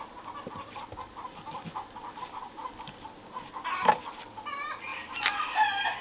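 Chickens clucking, with a rooster crowing from about four and a half to five and a half seconds in. About three and a half seconds in, a single sharp knock of a knife cutting through a corn cob onto a wooden cutting board.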